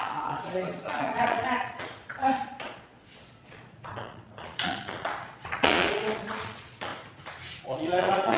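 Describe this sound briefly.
A table tennis ball clicking back and forth off paddles and the table in quick rallies, with voices talking between points.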